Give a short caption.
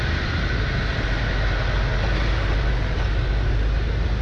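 Steady tyre roar and wind rush from a 2012 Jeep Wrangler JKU on 40-inch tyres driving on pavement, with wind buffeting a camera mounted outside by the front wheel.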